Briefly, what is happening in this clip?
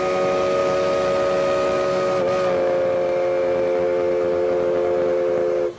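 Steam whistle of 2-6-0 steam locomotive Everett Railroad #11, heard from inside the cab, sounding several notes at once. It blows the grade-crossing signal: long, long, short, long.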